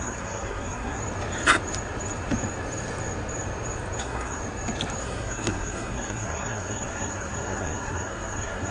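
A fillet knife knocking lightly on a plastic cutting board a few times, the sharpest knock about one and a half seconds in, as the fish fillet is trimmed. A steady high cricket trill runs underneath.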